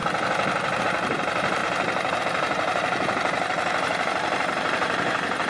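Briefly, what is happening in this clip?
Small motor and gear train of a home-made toy tractor running, a steady rapid buzzing whir as it drives along pulling its trailer.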